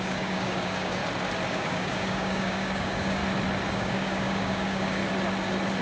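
Diesel engine of a lorry-mounted Palfinger loader crane running steadily, keeping the crane powered as it holds the pool; a constant low hum with no change in pitch.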